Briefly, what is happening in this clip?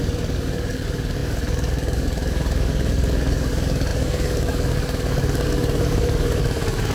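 Small passenger ferry boat's engine running steadily, a constant low drone with a steady hum over it.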